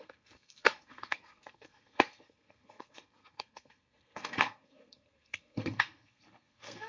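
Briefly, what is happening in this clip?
Clear plastic marker case being handled and opened: scattered sharp plastic clicks and taps, with markers knocking inside and a few short rustling scrapes.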